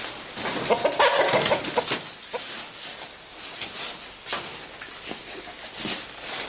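Rustling and crinkling of a stiff waterproof rain jacket and a nylon sleeping bag being handled in scattered bursts. About half a second in there is a louder run of short pitched sounds.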